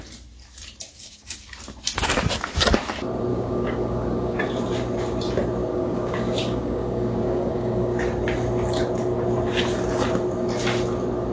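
A dog moving about close by, with scattered clicks and rustles. From about two and a half seconds in, a steady hum runs underneath until the sound cuts off suddenly near the end.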